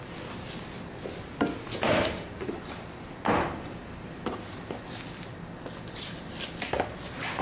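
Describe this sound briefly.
Knife chopping on a cutting board.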